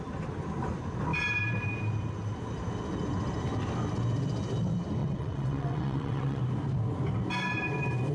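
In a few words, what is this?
tram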